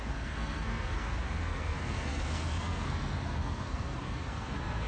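Road traffic noise: a steady rumble of car and truck engines and tyres on a busy road.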